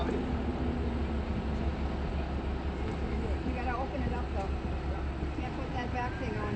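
Crane truck's engine running with a steady low rumble, faint voices of people talking over it.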